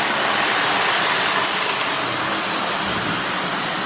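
Model trains running on three-rail O-gauge track: a steady noise of the wheels and motors, with a brief low thump near the end.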